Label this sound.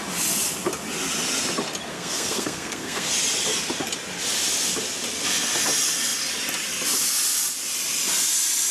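steam locomotive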